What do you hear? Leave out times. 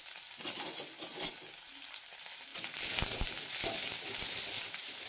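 Sliced onions sizzling in hot mustard oil in an aluminium kadai, being stirred.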